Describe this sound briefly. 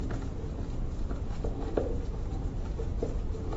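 Disposable three-blade cartridge razor (Gillette Blue3) scraping through shaving lather and stubble in short, repeated strokes: a faint, irregular scratchy rasp with each pass.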